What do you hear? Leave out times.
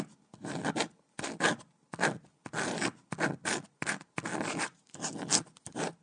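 A pen writing on paper.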